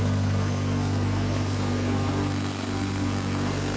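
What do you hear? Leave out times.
Outboard motor of a small aluminium coaching boat running steadily at low speed, with water and wind noise around the hull.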